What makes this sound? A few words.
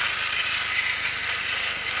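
toy train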